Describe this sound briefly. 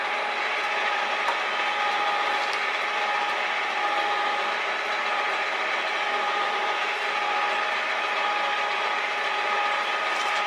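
Metal shaper running steadily while cutting a steel block, a continuous mechanical sound of its gears and ram with a couple of steady tones held throughout.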